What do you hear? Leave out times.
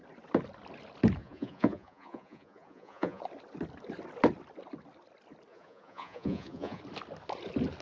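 Kayak being paddled.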